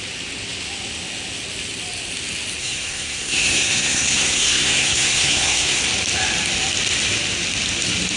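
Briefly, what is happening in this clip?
Model train running on its track: a steady high hiss with fine rattling from the wheels and locomotive motor, over a low rumble.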